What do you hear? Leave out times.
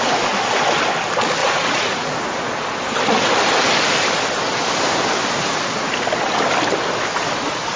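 Sea waves.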